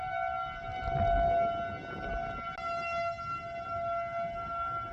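Outdoor tornado warning siren sounding a steady tone, its pitch starting to fall near the end. Wind rumbles on the microphone underneath, loudest about a second in.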